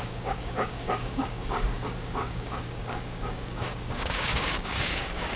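German Shepherd panting steadily with its mouth open, about three to four breaths a second. About four seconds in, a louder rustling hiss covers it for a second or so.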